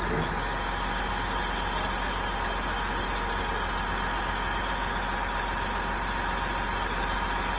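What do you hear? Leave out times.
Heavy-duty wrecker tow trucks' diesel engines running steadily.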